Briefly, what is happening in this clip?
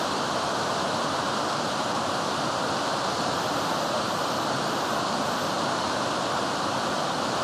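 Steady rush of Fukuroda Falls, a large multi-tiered waterfall, its falling water an even, unbroken roar.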